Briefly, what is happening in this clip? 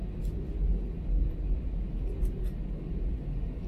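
Cabin noise of an Airbus A320 taxiing: its CFM56-5B engines running at taxi power with a steady low rumble from the wheels rolling over the runway, and a few faint clicks.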